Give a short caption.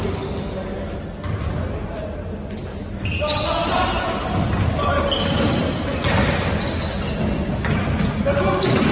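A basketball bouncing on a wooden gym floor during play, echoing in a large hall, with indistinct calls from players.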